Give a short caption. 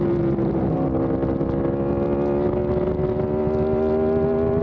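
Aprilia RSV4 1100 Factory's V4 engine through an SC Project exhaust, ridden hard: the engine note climbs under acceleration and drops at each gear change, several times over.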